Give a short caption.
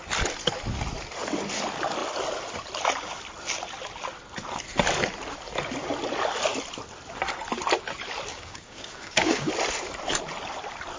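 Creek water splashing and sloshing as people wade and jab poles into a debris clog, with many short sharp splashes scattered over steady running water.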